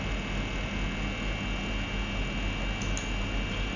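Steady electrical mains hum with a constant background hiss, and two faint short ticks about three seconds in.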